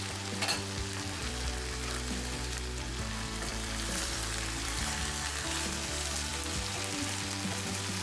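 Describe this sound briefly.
Tandoori-marinated chicken pieces sizzling in hot oil in a frying pan, a steady frying hiss.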